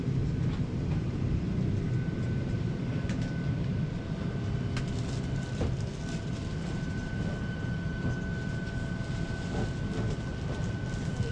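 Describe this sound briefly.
Steady hum of a Boeing 737-800's cabin air conditioning while parked at the gate.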